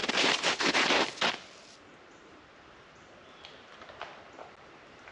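Crunching footsteps in snow during a disc golf run-up and throw, lasting about two seconds and ending in one sharp, louder crunch at the release. After that only a faint outdoor background with a few light ticks remains.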